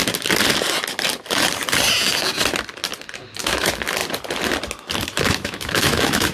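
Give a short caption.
Doritos crisp bag (metallised plastic film) crinkling and crackling loudly as it is handled and pulled open at the top seal.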